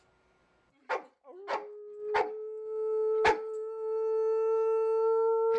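A dog barking sharply about five times, the barks spread out, over a steady high tone that sets in about one and a half seconds in and holds without a break.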